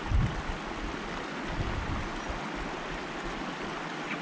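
Steady rush of creek water flowing through a beaver dam of sticks, with low wind buffeting on the microphone in the first couple of seconds.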